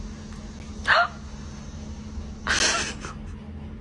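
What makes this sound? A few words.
animal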